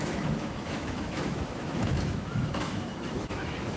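Bumper car running across the ride's metal floor: a steady low rumble from its motor and wheels, with a few short knocks.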